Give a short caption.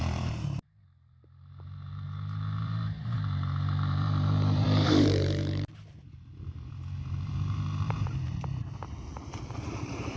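Motoland ST250 enduro motorcycle's 250 cc single-cylinder four-stroke engine running under way, its revs climbing and dropping as it rides.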